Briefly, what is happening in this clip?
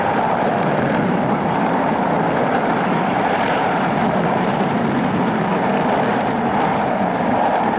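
Rockwell B-1B Lancer bomber in flight, its four General Electric F101 turbofans giving a steady jet engine noise with no rise or fall as it banks with wings swept forward.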